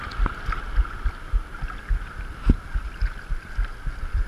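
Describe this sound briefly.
Small waves washing and foaming over the shallows.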